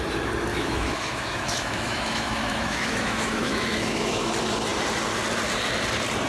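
A steady distant engine hum, with a few faint clicks.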